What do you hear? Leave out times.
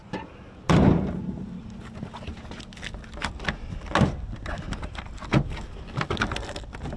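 Hands working a Jeep soft top's fabric edge into the body channel: scattered clicks, taps and rustles of fabric and plastic.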